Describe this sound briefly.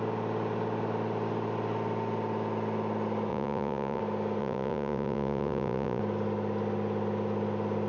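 Single piston engine and propeller of a 1948 Ryan Navion droning steadily, heard inside the cabin on final approach.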